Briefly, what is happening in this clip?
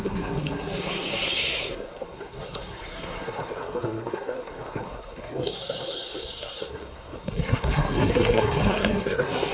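Scuba diver breathing underwater through a regulator.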